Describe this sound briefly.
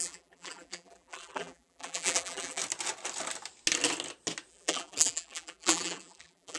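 A marker drawn along a wooden ruler across a paper plate: a run of short, irregular scratchy strokes.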